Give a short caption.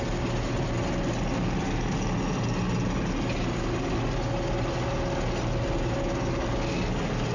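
A John Deere 4400 combine running steadily while cutting soybeans, heard from inside the cab: a dense, even drone of the engine and threshing machinery with a steady whine.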